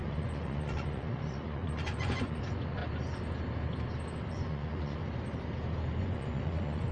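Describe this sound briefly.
A heavy truck's diesel engine and road noise heard from inside the cab as it cruises under a full load of about 64 tons, a steady low drone.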